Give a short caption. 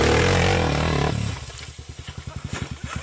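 Dirt bike engine revving hard, its pitch rising and falling.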